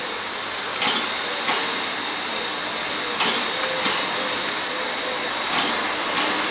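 Ol49 two-cylinder steam locomotive pulling slowly away from a stand, its exhaust chuffing in pairs of beats with a pair about every two and a half seconds, over a steady hiss of steam.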